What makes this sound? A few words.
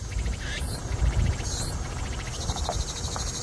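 insect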